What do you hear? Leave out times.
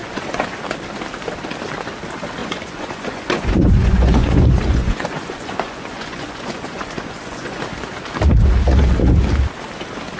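Steady hiss of heavy rain.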